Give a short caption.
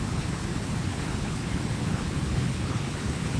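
Swollen stream pouring over a weir spillway and into rapids.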